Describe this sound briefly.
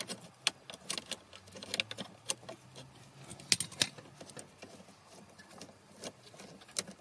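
Socket wrench with an 8 mm socket undoing the heater pipe flange bolts on a heater core.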